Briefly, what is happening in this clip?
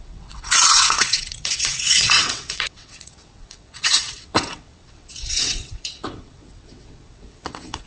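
Small plastic clicks and handling noises.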